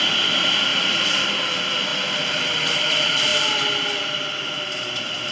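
West Midlands Railway Class 730 electric multiple unit running past along the platform, with steady rolling noise. Traction motors whine over it, a few tones sliding down in pitch as the train slows on arrival.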